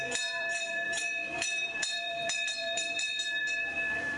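Hindu temple bell struck repeatedly, about two to three strikes a second, quickening a little before it stops about three and a half seconds in and rings out.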